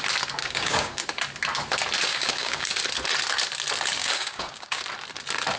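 Plastic wrapper of an instant-noodle packet crinkling as it is handled and pulled open by hand, with a sharp crackle about three and a half seconds in.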